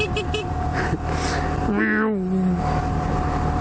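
Honda Grom's 125 cc single-cylinder engine running as the bike is ridden slowly, steady throughout, with a falling pitch about two seconds in.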